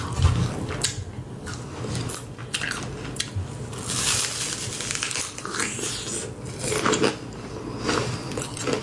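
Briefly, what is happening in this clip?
Close-up chewing and crunching of a candy apple: bites through the hard red candy coating and crisp apple flesh, with many small irregular crackles.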